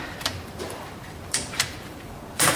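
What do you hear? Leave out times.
Metal tyre lever clicking and scraping against the wheel rim as a stiff-sidewalled tyre's bead is pried over the rim by hand. The clinks and knocks are irregular.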